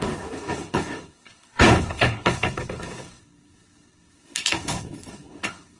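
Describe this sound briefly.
Irregular knocks, thuds and clatter of things being handled, about seven separate bursts, with a faint steady hum in the quieter middle stretch.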